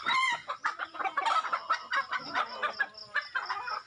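Backyard chickens clucking and a rooster crowing, with a run of fast, high peeps from Muscovy ducklings.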